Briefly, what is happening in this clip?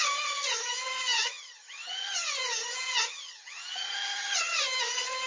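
Electric hand planer running and cutting along a dark hardwood block in three passes, its loud whine dropping in pitch during each pass and climbing back between them.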